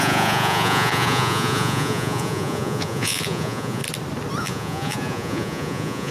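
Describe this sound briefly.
Two vehicles passing on the road, each a slow swell of tyre and engine noise that rises and fades.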